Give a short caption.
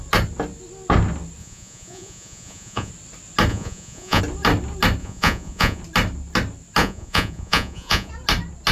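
A hand hammer striking a wooden post-and-pole frame in a quick burst of blows.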